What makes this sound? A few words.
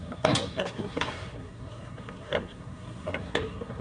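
door latch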